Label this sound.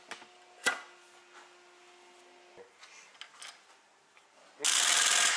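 pneumatic wrench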